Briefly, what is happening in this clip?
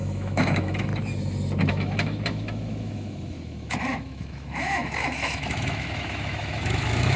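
Diesel engines of a JCB 3DX backhoe loader and a John Deere tractor running steadily.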